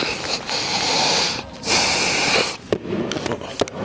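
A man breathing hard and heavily, out of breath from exertion: two long, hissing breaths about a second each, followed by a couple of short clicks.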